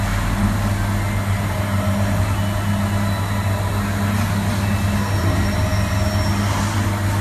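Steady low mechanical hum of a commercial kitchen's running equipment, with a couple of faint brief clicks.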